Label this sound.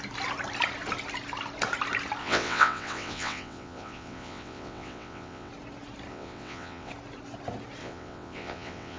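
water splashing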